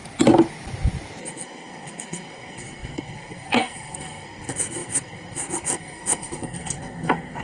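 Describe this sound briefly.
Small pen-making parts (a dyed burl pen blank, a brass cartridge case and deer antler pieces) being handled and set down on a bench: a few separate sharp taps and knocks.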